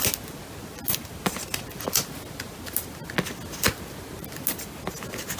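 Dry clicks and crackles of hand-held cardstock, about ten, irregularly spaced, as small foam adhesive dimensionals are peeled from their sheet and pressed onto the back of an embossed paper panel.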